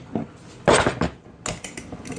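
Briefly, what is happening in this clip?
Metal spoon clinking and scraping against glass jars: stirring a sourdough starter and scooping flour from a glass storage jar. Scattered sharp clinks throughout.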